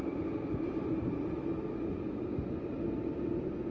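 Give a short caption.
London Underground 1996 Tube Stock train pulling out of a station.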